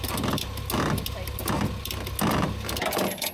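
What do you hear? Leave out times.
Ratchet tie-down strap being cranked tight to secure a motorcycle in a truck bed.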